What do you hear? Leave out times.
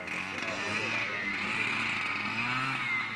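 Engine of a lure-coursing machine running and dragging the lure line, its pitch rising and falling several times.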